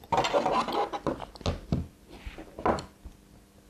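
Hands handling an opened plastic-cased multimeter and a screwdriver on a table: a rubbing rustle in the first second, then a few light clicks and knocks, the sharpest about three seconds in.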